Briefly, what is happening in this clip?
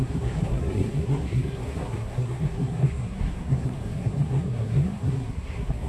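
Nippori-Toneri Liner's rubber-tyred automated guideway car running at speed on its concrete guideway, heard from inside the front car: a steady rumble of tyres and running gear.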